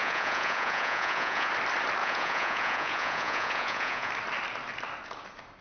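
Audience applauding in a large auditorium, the clapping dying away about five seconds in, with a last lone clap just before it stops.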